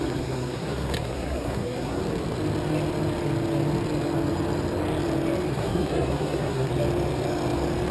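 A Lego monorail's small electric motor and gear drive running steadily, a constant whine as the train carries along its track.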